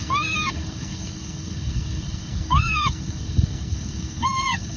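Baby macaque giving three short coo calls about two seconds apart, each rising and then falling in pitch, with a couple of dull low thumps in between.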